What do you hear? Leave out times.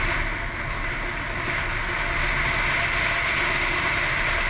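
Off-road motorcycle engine running as the bike rolls over a rocky dirt track, with wind and rushing noise on the microphone.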